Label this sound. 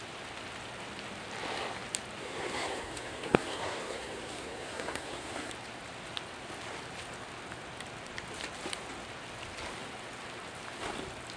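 garbage bag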